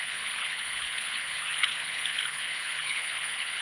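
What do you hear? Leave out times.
Water running steadily from a garden hose into a plastic watering can, with a few faint clicks over it.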